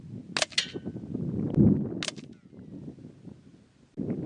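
Two shots from a Hatsan Jet II .22 PCP air carbine, about a second and a half apart. The first is a sharp crack followed at once by a second crack. Gusty wind rumbles on the microphone underneath, strongest about two seconds in.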